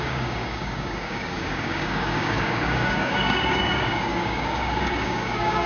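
Steady background rumble and hiss, like vehicle noise, with a few faint high thin tones about halfway through.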